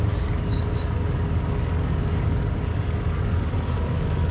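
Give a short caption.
A small vehicle's motor running steadily while it is driven along, heard as a constant low rumble with a thin steady whine above it.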